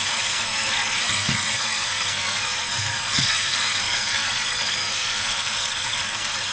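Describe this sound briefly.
Pieces of salmon belly sizzling steadily in hot oil in a nonstick frying pan as more pieces are laid in, with occasional soft knocks.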